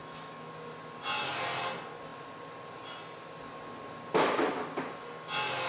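Marken 500S automatic hydraulic hose cutting machine at work: a steady machine hum with a faint high whine, broken by three short bursts of noise as the hose is fed and cut. The loudest burst starts sharply about four seconds in, and the others come about a second in and near the end.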